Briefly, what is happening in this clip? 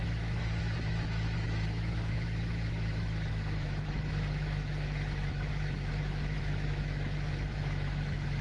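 Engine of a river boat running steadily, heard from on board.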